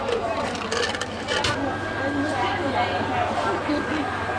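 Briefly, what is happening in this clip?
Indistinct chatter of people talking.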